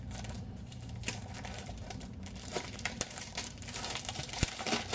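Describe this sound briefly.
Clear cellophane wrapping being torn and crumpled off a cardboard harmonica box, a dense crinkling crackle full of small sharp snaps.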